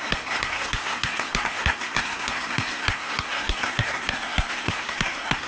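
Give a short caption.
Audience applauding.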